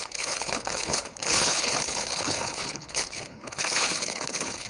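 Thin plastic bag crinkling and rustling irregularly as fresh noodles are pulled out of it by hand.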